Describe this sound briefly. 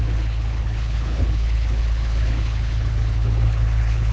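Small pilothouse boat's engine running steadily at idle, heard from inside the cabin, under a steady hiss of storm rain and wind.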